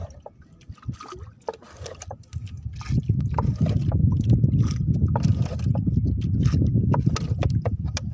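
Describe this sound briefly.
Water splashing and sloshing against the hull of a small fishing boat under way, in irregular slaps over a steady low rumble.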